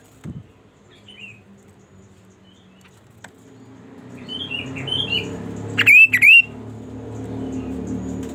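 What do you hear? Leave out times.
A chestnut-capped babbler (kaso-kaso) calling.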